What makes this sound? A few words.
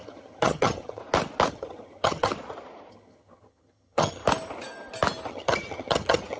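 handgun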